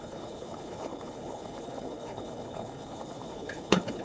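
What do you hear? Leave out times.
Gas canister camp stove burning steadily under a pot of rice at the simmer.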